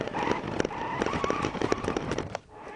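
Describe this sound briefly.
Small RC car driving on a hard floor: its electric motor whirs while the wheels and plastic body rattle and clatter.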